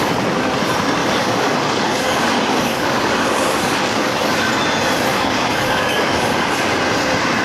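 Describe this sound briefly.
Double-stack intermodal freight cars rolling past: a steady rumble and hiss of steel wheels on rail, with a few faint, steady high squeal tones from the wheels.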